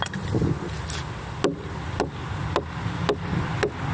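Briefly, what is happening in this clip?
An axe striking wooden wedges driven into the split of a red oak log.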